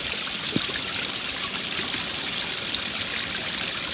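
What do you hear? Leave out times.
Steady faint trickle of running water from a garden pond.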